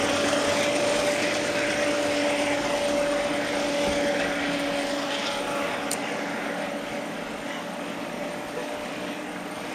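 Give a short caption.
Amtrak diesel locomotive No. 110 rushing past.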